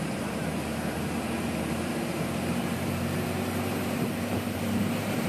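A KSRTC Sarige bus's diesel engine drones steadily with road and tyre noise, heard from inside the passenger cabin. It grows a little louder about halfway through.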